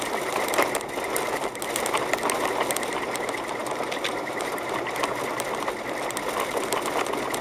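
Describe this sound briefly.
Car driving on a snow-covered road, heard from inside the cabin: a steady running noise with a fast, fine rattling clatter throughout.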